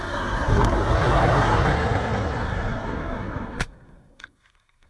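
Onboard audio of a model rocket climbing on an Estes C6-3 motor: a loud, steady rush of motor exhaust and air streaming past the body-mounted camera, easing off after about three seconds. A faint sharp click comes about a second in, and a louder click near four seconds, after which the sound drops sharply.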